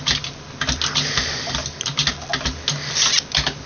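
Computer keyboard keys tapping in quick, irregular faint clicks, as shortcuts are typed while working in a design program.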